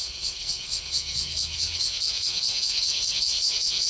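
An insect calling in a fast, even pulse of high-pitched chirps, about five or six a second, growing steadily louder.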